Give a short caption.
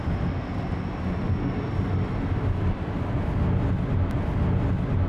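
Steady, deep, muffled rumble of underwater pool ambience, with faint thin high tones above it and no distinct events.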